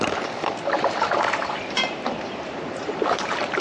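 Splashing and irregular knocks and rattles as a freshly caught crappie is handled in a landing net aboard a kayak.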